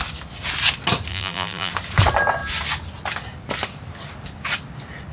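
Light clicks, rattles and rustling as a brake pad and its packaging are handled, with one sharp click about a second in.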